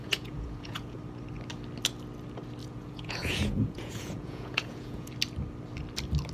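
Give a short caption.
A person chewing a buffalo-seasoned chicken and mac and cheese meal close to the microphone: soft mouth clicks and smacks scattered throughout, with a few short louder hissing sounds, over a faint steady hum.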